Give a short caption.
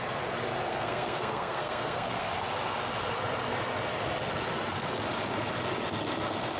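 HO-scale model train, a Roco NS 1100 electric locomotive with its coaches, running along the track.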